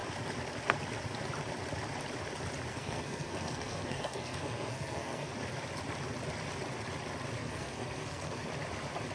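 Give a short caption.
Flowing water running steadily.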